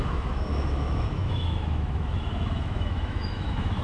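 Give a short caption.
Steady road traffic noise heard while cycling through city streets, under a constant low rumble of wind on the microphone. A few faint, short high tones come and go.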